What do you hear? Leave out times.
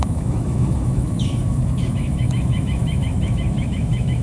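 Outdoor ambience.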